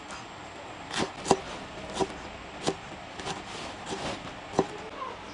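A series of light, sharp knocks at an uneven pace, roughly one or two a second.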